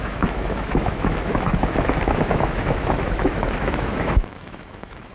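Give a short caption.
Hoofbeats of several horses galloping, many irregular knocks over a steady hiss.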